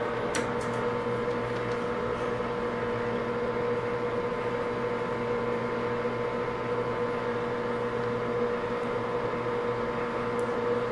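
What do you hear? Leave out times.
Grizzly G4003 12x36 gearhead lathe running steadily under power during a thread-cutting pass, its gear train giving a steady hum with several fixed tones.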